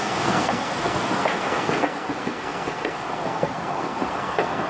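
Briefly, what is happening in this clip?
A train running on the rails.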